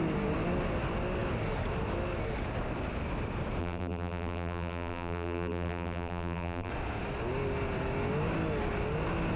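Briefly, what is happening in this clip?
Can-Am Maverick X3 side-by-side driven hard on a gravel track, heard from the cab. Its engine runs continuously, revs rising and falling, over a steady rush of tyre and wind noise.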